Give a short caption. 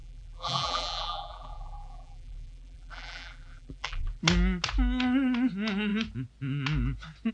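A man's long, breathy sigh.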